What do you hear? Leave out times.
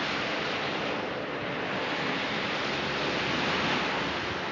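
Steady wash of surf with wind rushing on the microphone, an even noise that swells slightly and eases.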